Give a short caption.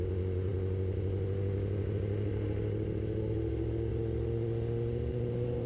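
BMW S1000RR inline-four sport bike engine running under way.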